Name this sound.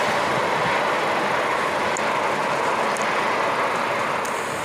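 city traffic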